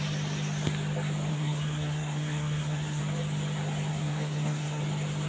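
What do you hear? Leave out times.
Steady electrical hum of aquarium pumps and filtration equipment over a constant hiss.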